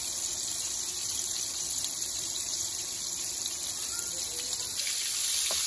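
Battered chicken pieces shallow-frying in hot oil in a pan, a steady sizzle of bubbling oil.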